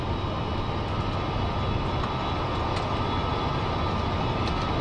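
Boeing 747 cockpit noise on short final approach: a steady rush of airflow and engine noise, with a thin steady whine above it and a few faint clicks.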